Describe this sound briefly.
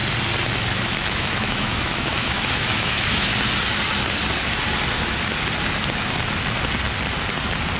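Heavy rain falling on wet pavement alongside road traffic: a steady hiss of rain over a low rumble of car engines.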